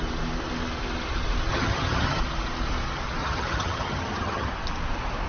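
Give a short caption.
A car moving slowly, a steady low rumble of road and wind noise.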